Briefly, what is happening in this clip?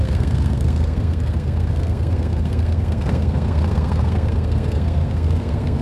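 Many motorcycle engines running in slow, crowded street traffic.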